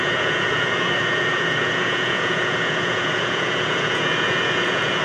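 CB radio receiver, tuned to channel 28, opening with a click and then hissing with band static on an incoming long-distance skip signal, with a steady high whistle riding on the noise.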